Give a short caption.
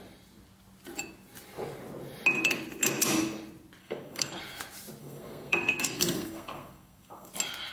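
Metal clinks and clunks of a three-jaw lathe chuck being tightened on a steel bar with a chuck key, in several separate bursts, some leaving a short high ring.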